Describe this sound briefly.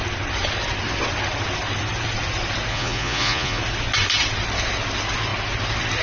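Vegetable sauce simmering in a non-stick frying pan with a steady low hiss, and a few sharp clinks of a metal spoon against the pan.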